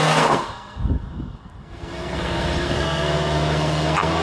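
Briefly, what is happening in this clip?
Nissan Juke Nismo driving past at speed.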